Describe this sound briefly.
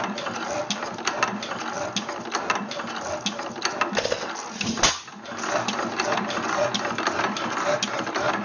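1903 Fairbanks Morse Type N 5 hp hit-and-miss gasoline engine running on its first run after a complete teardown.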